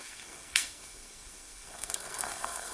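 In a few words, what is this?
pouring water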